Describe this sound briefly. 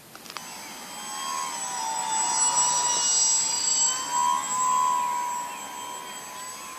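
Electric motor and propeller of a Hacker Venus 3D RC aerobatic plane in flight.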